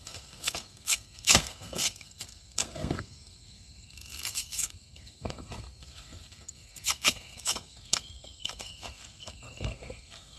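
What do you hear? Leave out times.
Bitter bamboo shoots being worked by hand and knife: their sheaths are torn and snapped, making an irregular string of sharp tearing and snapping sounds, mixed with rustling in dry leaves.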